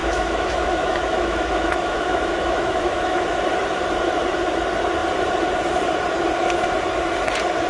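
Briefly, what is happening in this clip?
Steady mechanical whirring hum from running machinery, even throughout, with a few faint clicks from hands handling the laser head.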